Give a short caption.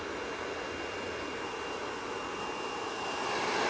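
Handheld hair dryer blowing steadily.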